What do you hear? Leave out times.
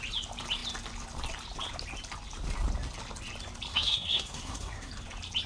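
Bulbuls calling with short, scattered chirps throughout, over light splashing of birds bathing in a shallow pond.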